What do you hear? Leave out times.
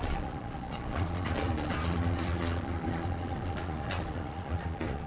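Backhoe loader's diesel engine running steadily as the machine drives with a loaded front bucket.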